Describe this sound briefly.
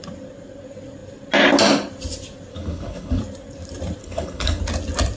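Eggs cracked on the rim of a glass mixing bowl and a wire whisk beating and clinking against the glass as milk, eggs and flour are mixed into a batter.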